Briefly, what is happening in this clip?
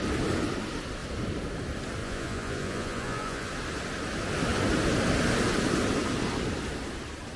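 Small waves breaking and washing up a sandy beach.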